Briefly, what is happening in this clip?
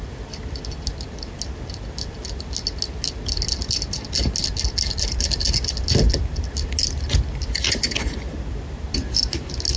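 Pin vise hand drill worked on the hub of a small scale-model spoked wheel: stretches of fine, quick ticking and scraping, with several sharp clicks along the way.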